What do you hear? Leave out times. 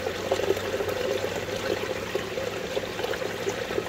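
Creek water rushing, a steady unbroken watery noise.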